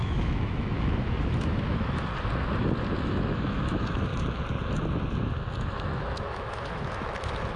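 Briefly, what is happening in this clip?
Wind buffeting the microphone of a rider moving along on a Onewheel Pint electric board, a steady rushing rumble, with the noise of the board's wheel rolling over the path underneath.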